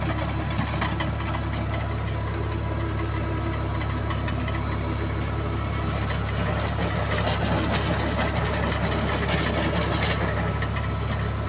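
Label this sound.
tractor engine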